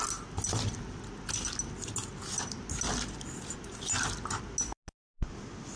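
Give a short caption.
Raw fish being rubbed with turmeric and salt by hand in a steel pot: scattered wet clicks and knocks against the metal.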